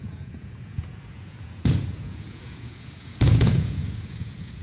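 Aerial firework shells bursting overhead: one bang a little under two seconds in, then a louder double bang about a second and a half later, each trailing off in a rolling low echo.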